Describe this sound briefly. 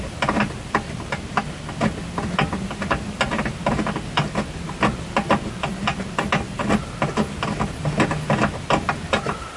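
Hand socket ratchet clicking in quick runs as it backs out the long threaded bolts holding a popup camper's rooftop air conditioner.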